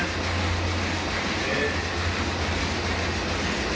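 Solna 225 sheet-fed offset printing press running, a steady mechanical running noise over a low hum.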